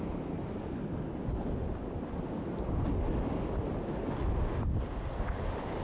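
Sea surf breaking and washing over the shore rocks, with wind buffeting the microphone.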